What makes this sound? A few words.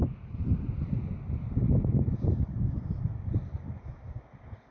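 wind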